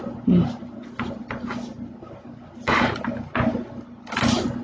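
Handling of a portable hard drive and its USB 3.0 cable as the plug is worked into the drive's socket: small scattered clicks and taps, with three louder short scrapes or rustles in the second half.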